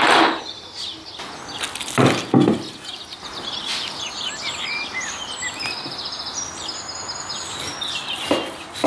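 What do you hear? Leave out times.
A large kitchen knife sharpened against a steel with a quick run of scraping strokes.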